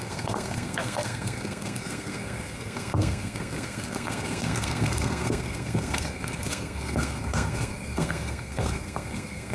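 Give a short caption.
Apples boiling down in sugar syrup in a stainless saucepan, bubbling and sizzling, while a wooden spoon stirs in chopped walnuts.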